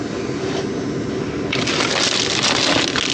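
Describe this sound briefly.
Plastic parts bags crinkling and rustling as they are torn open and handled, in two bouts with many sharp crackles.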